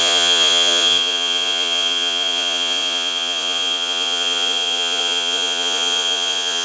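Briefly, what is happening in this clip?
NOVETE cordless handheld wet-and-dry vacuum cleaner with a 100 W motor, running as it is worked over carpet and curtains: a steady high whine over rushing air, dipping slightly in level a few times.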